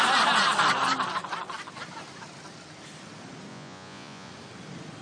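Laughter for about two seconds, then fading to quieter street traffic noise.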